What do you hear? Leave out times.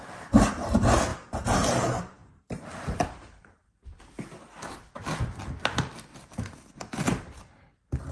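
A knife slitting and tearing the packing tape along the seams of a large corrugated cardboard box, in irregular scraping strokes with short pauses, with cardboard flaps rubbing.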